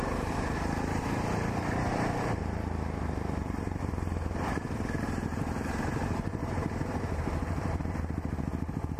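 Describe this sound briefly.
Yamaha XT660Z Ténéré's single-cylinder engine running steadily as the motorcycle is ridden.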